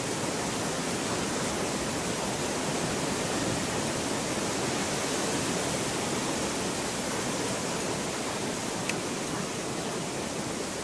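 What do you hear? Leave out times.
Steady, even rushing noise with no breaks or changes: the masking sound of a subliminal affirmation track.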